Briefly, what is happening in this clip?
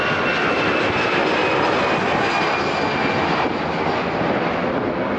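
Airbus A320's two CFM56-5A3 turbofan engines at takeoff thrust as the jet rolls down the runway and climbs away.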